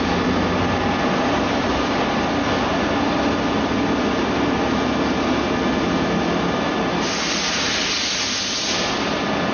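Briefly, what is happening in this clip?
CNC bed milling machine drilling with a 14 mm carbide drill under coolant spray, its spindle giving a steady high whine over the cutting and spray noise.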